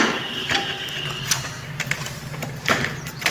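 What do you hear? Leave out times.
Hands handling a motorcycle's plastic body panels: scattered clicks and knocks.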